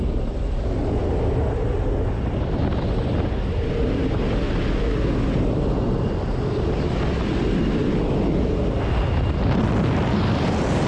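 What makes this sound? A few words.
wind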